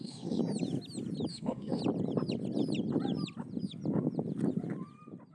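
Aseel chicks peeping busily: many quick, high, downward-slurred cheeps, several a second, over a louder low rumbling noise. The sound cuts off suddenly near the end.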